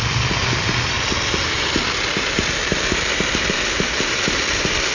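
Fireworks fountains shooting crossing sprays of sparks: a steady, loud hiss with a quick, irregular run of low pops and crackles.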